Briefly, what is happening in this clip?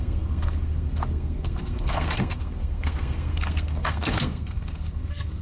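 Truck's diesel engine running steadily with a low rumble, under scattered sharp clicks and knocks.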